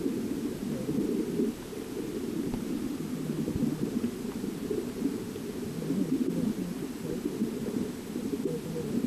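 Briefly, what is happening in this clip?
Muffled, low rumbling water noise picked up by a camera microphone held underwater in a tide pool, swelling and easing as the water and camera move.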